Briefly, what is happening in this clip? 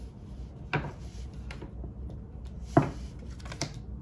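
A deck of tarot cards being shuffled by hand.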